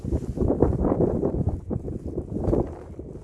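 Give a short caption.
Wind buffeting the microphone.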